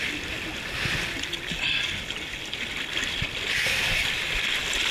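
Shallow waves washing and sloshing over shoreline boulders, with one louder surge of water about four seconds in.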